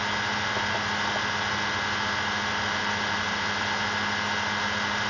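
Room tone: a steady low hum with a faint hiss under it.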